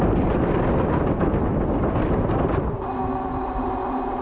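Electric bike riding at speed over a wooden plank bridge: wind rushes over the microphone and the tyres clatter over the boards. About three seconds in the clatter stops as the bike rolls onto pavement, and a steady whine from its electric motor comes through.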